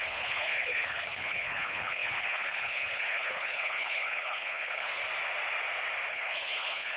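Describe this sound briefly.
Steady static hiss from a Midland handheld weather radio's speaker as it struggles to receive a weak NOAA Weather Radio station.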